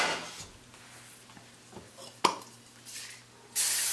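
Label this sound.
cooking spray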